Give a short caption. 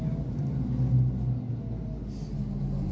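Inside a NefAZ 5299 city bus under way: the steady low drone of the engine and drivetrain, with road noise from the tyres.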